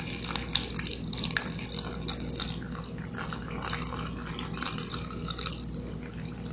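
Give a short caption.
A thin stream of water pouring from a plastic cup into a plastic tub of cornstarch: a faint, uneven trickling and splashing.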